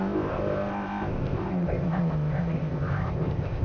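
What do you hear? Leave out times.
Škoda 105 R rally car's engine, heard from inside the cabin, revving hard and dropping again and again as the car accelerates, shifts and brakes through a slalom course; the pitch climbs and falls many times.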